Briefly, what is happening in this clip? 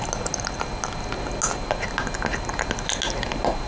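Pencil end stirring thick, gloopy, partly dried liquid gold leaf gilding paint in a small bottle: a run of small irregular clicks and sticky squelches, with a few sharper taps.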